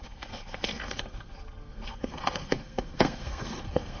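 Hands handling a laptop's cardboard box packaging and a computer mouse, giving scattered irregular taps and knocks. They grow more frequent in the second half, with the loudest knocks about three seconds in and at the very end.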